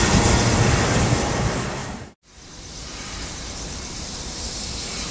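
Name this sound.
train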